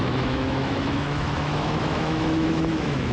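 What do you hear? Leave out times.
SMC Barossa 250 quad's 250 cc twin-cylinder engine running under way, with wind rushing over the microphone.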